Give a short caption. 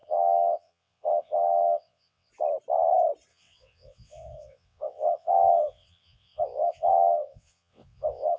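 Spotted doves cooing.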